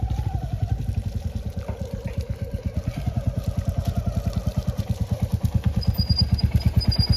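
Royal Enfield 'Bullet' motorcycle engine running at low revs, an even beat of about six pulses a second, as the bike crawls down a rough, muddy track.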